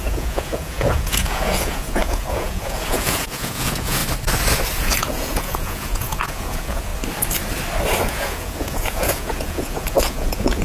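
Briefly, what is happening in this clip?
Metal spoon scraping and clicking against a clear plastic cake box, with soft, wet chewing of a moist strawberry cream cake. The sharp clicks recur all through, two louder ones standing out.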